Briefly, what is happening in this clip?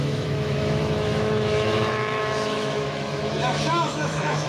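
Several four-cylinder stock car engines revving together as the pack pulls away from a standing start and races on a dirt oval. Their pitches overlap and rise and fall as the drivers accelerate, shift and lift.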